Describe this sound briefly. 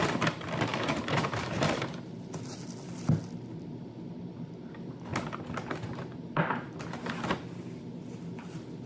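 Grocery packaging being handled on a kitchen counter.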